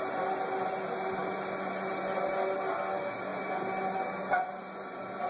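Four-spindle rotary CNC router running and carving wooden balusters: a steady whine from the spindles over the hiss of cutting wood. A sharp click comes about three-quarters of the way through, and then it runs a little quieter for a moment.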